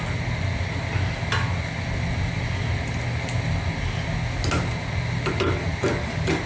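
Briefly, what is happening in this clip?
Scattered small clicks and taps from fingers working at a motorcycle's chrome rail, peeling off an adhesive LED light strip, over a steady low hum.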